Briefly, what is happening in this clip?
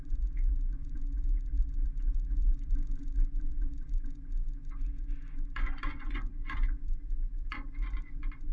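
Small boat outboard motor running steadily, a constant low rumble with a steady hum.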